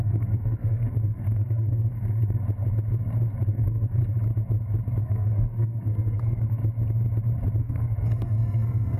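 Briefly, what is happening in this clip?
A deep, steady rumble of wind buffeting and road vibration on a handlebar-mounted GoPro Hero 2 as a bicycle rides over wet pavement.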